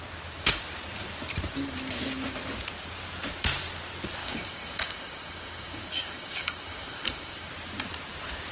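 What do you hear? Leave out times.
Hatchet chopping into a fir log.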